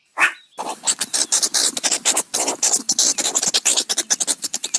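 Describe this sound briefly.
A run of meerkat calls.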